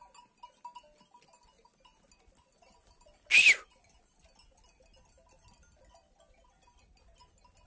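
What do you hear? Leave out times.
A flock of sheep grazing, with faint bells tinkling now and then.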